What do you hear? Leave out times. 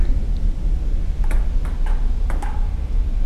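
Table tennis rally.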